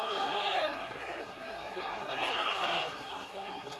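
Several voices shouting and cheering together over each other, celebrating a goal just scored in a football match. The cheering is loudest at the start, swells again with high-pitched yells about two to three seconds in, then dies down.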